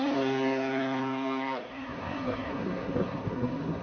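A passenger ship's horn sounding one long, steady, low blast that cuts off about two seconds in, announcing the ship's arrival in port. A rough, uneven background noise follows.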